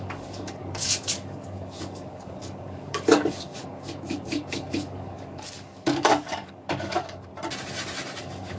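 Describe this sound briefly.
Plastic packaging rustling and crinkling as it is handled, with scattered clicks and knocks.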